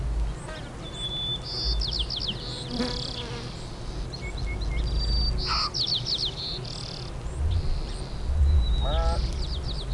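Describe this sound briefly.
Small birds singing and calling: repeated high trills and several short falling whistles, with a low rumble on the microphone that comes and goes.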